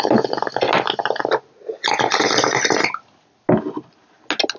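Water bubbling in a bong as smoke is drawn through it: two long gurgling pulls, then a few short gurgles near the end.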